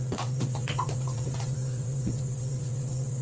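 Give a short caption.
Crickets chirping steadily over a low steady hum.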